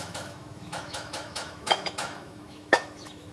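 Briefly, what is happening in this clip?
Puppies suckling at their mother's teats: irregular wet clicks and smacks, some in quick runs of several.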